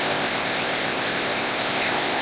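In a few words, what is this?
rain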